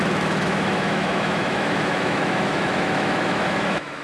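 Newspaper printing press line running, a loud steady machine din with a low hum as the papers stream along the delivery conveyor. The noise drops suddenly to a quieter level of the same kind of machine running about four seconds in.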